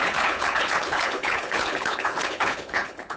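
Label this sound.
applause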